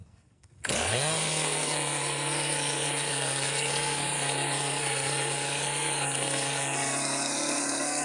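Stihl MS400C two-stroke chainsaw engine firing up about a second in, its pitch climbing quickly, then running at a steady high speed without revving.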